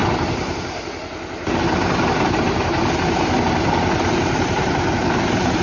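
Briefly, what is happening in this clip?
Engine of a tractor-powered orchard sprayer running steadily while it works, driving the sprayer's pump as the nozzles throw mist.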